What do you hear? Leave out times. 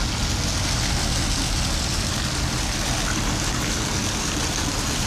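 Steady low rumble of a moored ship running, with the rushing splash of a jet of water pouring from an outlet in its hull into the sea.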